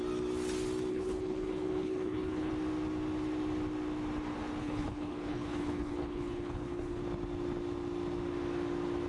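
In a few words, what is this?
motorcycle engine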